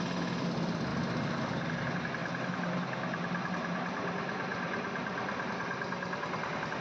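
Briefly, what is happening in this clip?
Small engine of a walk-behind double-drum road roller running steadily as the machine rolls across a concrete floor.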